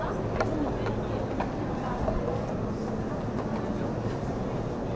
Sants Estació interior
Inside the hall of the train station. Lots of people uses this station for regional, national and international journeys everyday.
19 January 2011, ~14:00